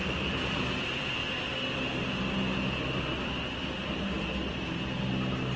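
Woodworking machinery running steadily, a constant hum and hiss with no change in pace, and a brief sharp noise at the very end.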